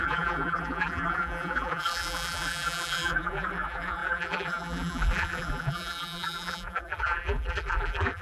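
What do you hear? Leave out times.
Scuba divers breathing through regulators underwater.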